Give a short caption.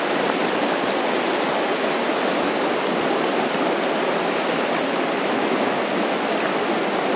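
Shallow rocky creek running over stones: a steady, even rush of water.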